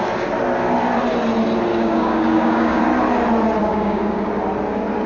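Several touring-car racing engines running hard together as the cars pass, their notes sliding up and down as they rev.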